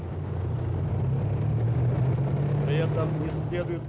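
Diesel engines of armoured military vehicles running with a steady low rumble that swells a little midway. A brief voice is heard near the end.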